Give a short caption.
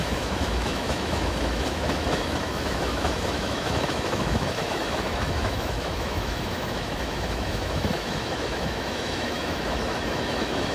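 Freight train tank cars rolling past: the steady rumble and clatter of steel wheels over the rails.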